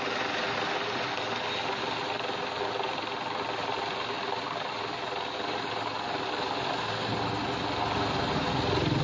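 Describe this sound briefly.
Rescue helicopter's turbine engine and rotor running steadily close by.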